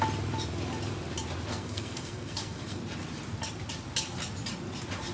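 Scattered light clicks of bamboo skewers being handled and set down on a charcoal grill, with a faint quick regular ticking, over a steady low hum.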